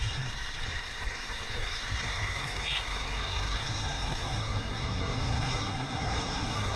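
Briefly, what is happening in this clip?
Sport motorcycle under way, heard from a bike-mounted camera: heavy wind rumble on the microphone over the engine, with tyre hiss from the wet road.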